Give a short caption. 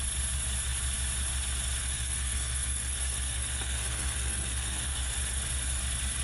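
Steady turbine and rotor noise of a US Coast Guard MH-65 Dolphin helicopter in a hover, heard from inside the cabin with the side door open, with a deep hum and a broad rushing hiss.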